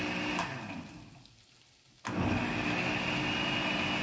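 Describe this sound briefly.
Electric blender blending bread, eggs and milk into a thick batter.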